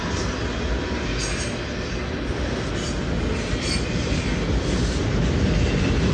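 Freight train of autorack cars rolling past: a steady low rumble of steel wheels on rail with a few faint clanks, growing slightly louder near the end.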